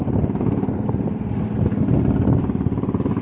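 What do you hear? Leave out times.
A small wooden fishing boat's engine running steadily under way, mixed with wind and water splashing along the hull.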